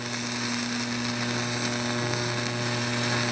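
TIG welding arc running steadily with a buzz and a hiss, heating a cast iron casting just enough to flow bronze filler into a crack: TIG brazing, not melting the cast iron.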